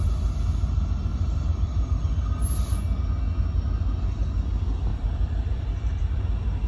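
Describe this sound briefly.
Steady low rumble of an approaching Union Pacific diesel freight locomotive hauling a gravel train.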